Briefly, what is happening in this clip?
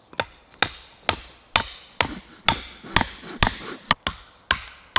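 Hatchets striking wood.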